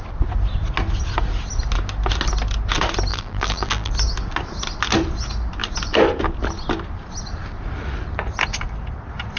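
Plastic motorcycle body panel being fitted back into place: an irregular series of sharp clicks and knocks as the plastic is pressed and snapped home, the two loudest about five and six seconds in.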